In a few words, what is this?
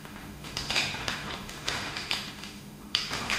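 plastic wrapper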